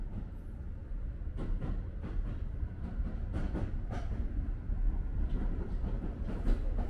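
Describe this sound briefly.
Keio Line electric commuter train running along the track, heard from inside the carriage: a steady heavy low rumble with irregular clicks and clacks of the wheels over the rails.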